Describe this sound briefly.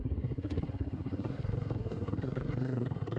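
Suzuki dirt bike's single-cylinder engine running at a steady idle with a fast, even pulse.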